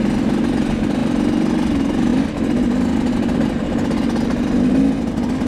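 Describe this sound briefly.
Beta enduro motorcycle engine running, its revs rising and falling now and then with the throttle.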